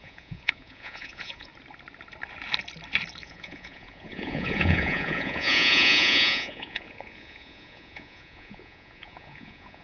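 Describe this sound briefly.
Scuba diver breathing through a regulator underwater.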